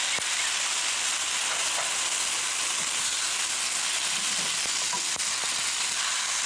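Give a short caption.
Beef chunks, onions and chopped tomatoes sizzling steadily in a hot wok, with small crackles and pops as a spatula stirs them.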